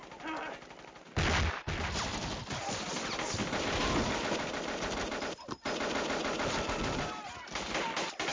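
Automatic rifle fire in long rapid bursts, loudest from about a second in, with a short break about five and a half seconds in.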